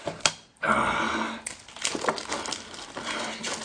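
Sticky tape pulled off a desk tape dispenser with a rasp lasting just under a second, about half a second in, followed by small crackles and clicks as the tape is pressed onto crumbled biscuit pieces.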